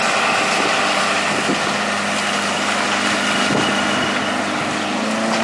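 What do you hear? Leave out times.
Motorboat engine running steadily as a motor cruiser passes close by.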